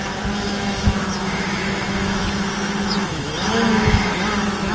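Flying insects buzzing close by, a steady drone whose pitch dips and rises about halfway through as one flies past, with a few faint short high chirps.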